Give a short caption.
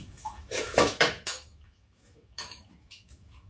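Metal spoons and chopsticks clinking against bowls and dishes during a meal, in short, irregular taps.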